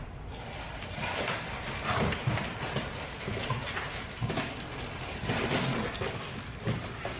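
Cardboard box being opened by hand: its flaps and paper packing rustle and scrape in irregular bursts as a stainless-steel waste bin is slid out of it.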